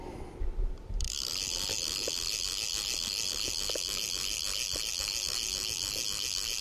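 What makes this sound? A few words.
fly reel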